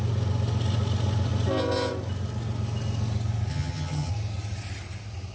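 BNSF diesel freight locomotives passing close by, their engines running loud and steady, with one short horn toot about one and a half seconds in. The engine sound eases near the end as the autorack cars roll past.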